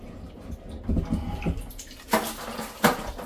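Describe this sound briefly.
Two sharp knocks as the whole-house filter's plastic sump comes loose.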